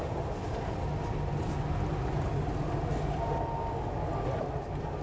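Dubai Metro train running, heard from inside the carriage: a steady low rumble with a faint short whine about three and a half seconds in.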